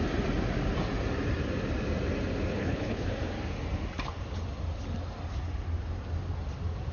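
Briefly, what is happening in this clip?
Steady low rumble heard inside a car's cabin.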